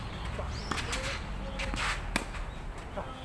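Tennis balls struck with rackets in a fast volley rally: several sharp pops, the loudest right at the start and another strong one near the end, with a steady outdoor hum underneath.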